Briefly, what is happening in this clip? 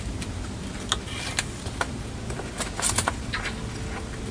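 Irregular small clicks and knocks of metal frame parts and fittings being handled and fitted together while assembling an Ortur Laser Master 3 laser engraver.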